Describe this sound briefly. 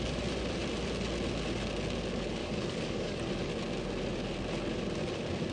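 Heavy rain falling on a car's roof and windshield, heard from inside the cabin over steady engine and wet-tyre road noise.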